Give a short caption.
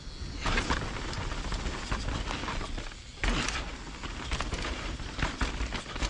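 Wind rushing over a camera microphone on a mountain bike ride, with the tyres rolling over dirt and rock and the bike knocking and rattling.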